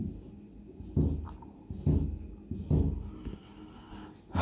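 A marker ruling the lines of a grid on a whiteboard: about five dull knocks against the board as the strokes are drawn, then a short hiss near the end.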